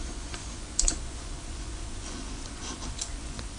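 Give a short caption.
Scattered computer keyboard and mouse clicks: a few keystrokes and clicks at irregular intervals, some close together, over a steady low hum.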